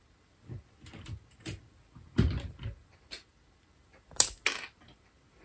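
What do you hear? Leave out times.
LEGO plastic bricks being handled and pressed together: irregular small clicks and knocks.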